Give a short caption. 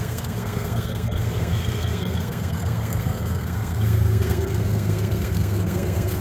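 An engine idling steadily with a low hum.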